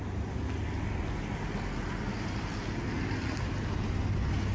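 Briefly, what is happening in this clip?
Road traffic: a car driving by on the street.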